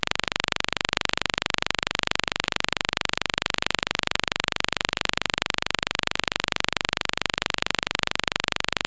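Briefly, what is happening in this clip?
A steady, unchanging hiss that keeps the same level throughout, with nothing else heard over it.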